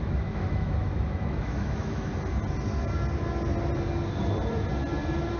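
London Underground Central line 1992 Stock train pulling away from the platform. A steady low rumble, joined about halfway by a motor whine that starts to rise in pitch near the end as the train gathers speed.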